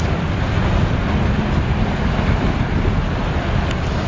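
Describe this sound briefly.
Steady rush of churning floodwater as an overloaded storm sewer backs up and gushes out of a street drain, with wind buffeting the microphone.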